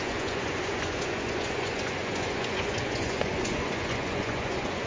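Heavy rain pouring steadily onto wet paving: an even hiss with scattered ticks of individual drops.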